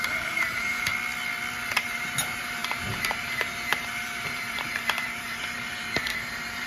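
Battery-powered electric pepper grinder running continuously over a bowl, grinding black pepper: a steady small-motor whine with scattered sharp clicks.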